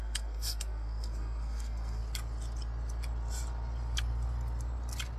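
Dry tamarind pod shells cracking and being peeled by hand: scattered sharp clicks and snaps over a steady low rumble.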